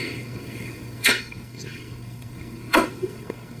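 A small fluffy dog sneezing twice, two short, sharp puffs about a second and a half apart.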